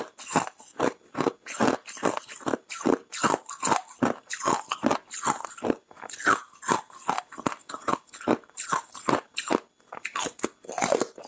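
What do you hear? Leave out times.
A person crunching hard ice in the mouth, close to a clip-on microphone.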